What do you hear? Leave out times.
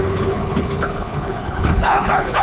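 Miniature railway train, a small locomotive with open passenger carriages, running past on the track with a steady rumble.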